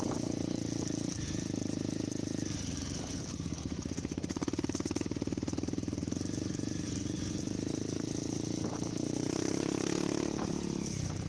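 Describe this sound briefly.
Honda CRF 250 Rally's 250 cc single-cylinder engine running under load on a rough dirt climb, heard from a phone mounted on the handlebars; the engine note dips and picks up again with the throttle a few times.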